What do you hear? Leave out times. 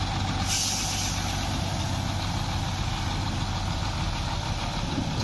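Diesel engine running steadily.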